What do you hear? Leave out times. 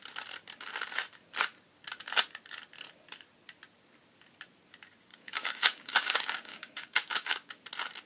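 Plastic 3x3 Rubik's Cube being turned by hand during a solve: rapid clicking and clacking of the layers rotating, in bursts separated by short pauses.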